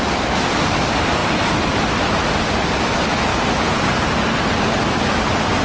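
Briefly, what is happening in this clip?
Steady rushing noise of traffic on a wet road, mixed with wind on the microphone.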